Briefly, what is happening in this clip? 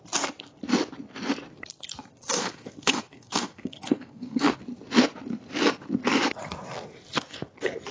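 Close-miked eating of pink sweets, a pink KitKat wafer bar among them: many crisp crunching bites in quick succession, with softer chewing between them.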